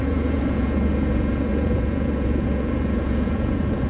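Honda Africa Twin CRF1100 DCT's parallel-twin engine running on the overrun in second gear down a steep slope, at a steady, unchanging pitch with its engine braking at the maximum setting. The engine braking is not enough to hold the bike back on the gradient.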